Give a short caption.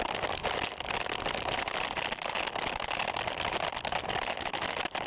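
Carrera Banshee mountain bike speeding down a rough dirt trail. There is a continuous rush of tyre and riding noise, with constant rattling clicks and knocks from the bike and camera jolting over the bumps.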